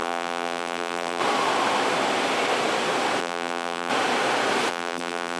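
CNC lathe with a hydraulic steady rest running: a steady, even hiss of machine noise with a faint hum of tones in it.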